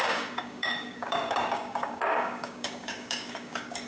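Kitchen utensil clinking and scraping against a mixing bowl: a few sharp clinks, one ringing briefly about a second in, with short scrapes at the start and again a little past two seconds.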